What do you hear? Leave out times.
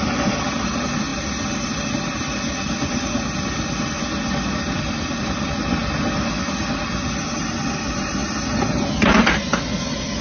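Brazing torch flame hissing steadily on copper refrigerant tubing.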